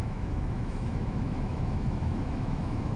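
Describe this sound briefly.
Steady low rumble of road and engine noise inside an Audi A5's cabin at road speed.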